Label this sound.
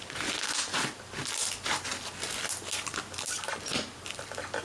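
slime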